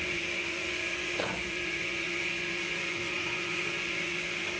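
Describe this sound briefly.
Automatic edge banding machine running smoothly.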